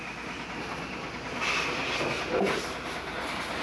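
Self-service car wash high-pressure sprayer running: a steady hiss with a faint whine that grows louder about one and a half seconds in, with a brief vocal sound just past the middle.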